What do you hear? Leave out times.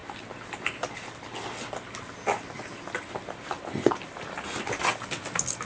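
Two corgis licking and chewing saury scraps from a plate, with many small clicks as tongues and teeth knock against the plate.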